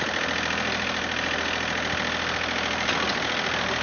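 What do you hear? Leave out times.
Engine of a vehicle being driven along a path, running at an even speed with a steady, unchanging pitch and no revving.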